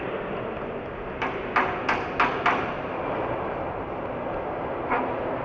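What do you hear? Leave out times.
Model train running, heard from a camera riding on it.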